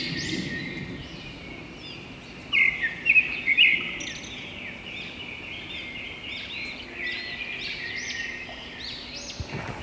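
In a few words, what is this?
bird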